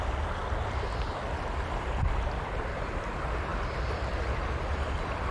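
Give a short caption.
Steady wind noise buffeting the microphone, a rushing haze with an uneven low rumble.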